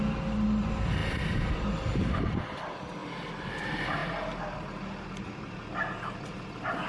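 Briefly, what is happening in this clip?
School bus diesel engine running at the stop, a steady low rumble.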